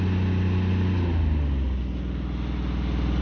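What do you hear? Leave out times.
Lincoln Electric Ranger 305D welder's diesel engine running at a steady speed.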